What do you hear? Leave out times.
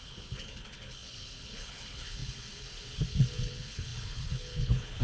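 Doosan Lynx 220LMC CNC lathe machining a 7075 aluminium blank under flood coolant: a steady hiss of coolant spray.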